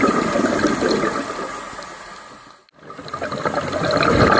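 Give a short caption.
Underwater sound of scuba breathing.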